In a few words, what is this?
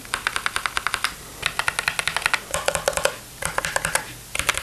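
mechanical keyboard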